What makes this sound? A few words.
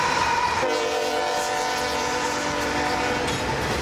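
freight train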